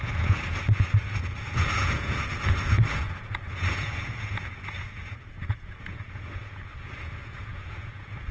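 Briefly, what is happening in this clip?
Mountain bike riding fast down a rough gravel trail: tyres crunching and the bike rattling over bumps, with several sharp knocks from hard hits, over a steady rumble of wind on the microphone.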